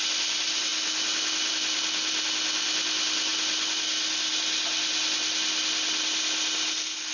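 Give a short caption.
Northridge 2x60-inch belt grinder running steadily: a loud, even hiss from the moving abrasive belt over a steady motor hum.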